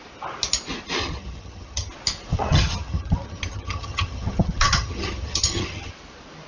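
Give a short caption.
Typing on a computer keyboard: irregular key clicks in short flurries separated by brief pauses.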